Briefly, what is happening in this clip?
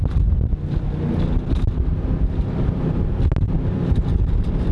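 Formula powerboat's twin engines running underway, a steady low drone, with heavy wind buffeting the microphone.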